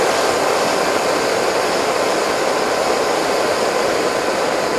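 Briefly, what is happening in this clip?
Onboard sound of a Delta Speed XS model delta wing in flight: steady rushing air over the camera with the motor and propeller holding a thin, even whine.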